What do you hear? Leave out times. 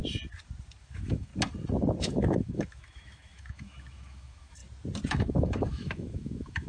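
A plastic wiring connector in a truck's engine bay being worked by hand, giving a few sharp clicks over uneven surges of low rumbling noise.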